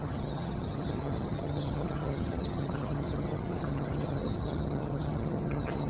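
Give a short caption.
Outdoor ambience: many small birds chirping over a steady background hiss.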